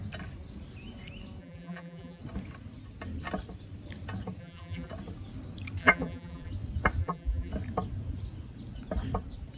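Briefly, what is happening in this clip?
Scattered clicks and knocks from hands working aloe vera pieces in a bowl of water and setting a cut banana flower into it.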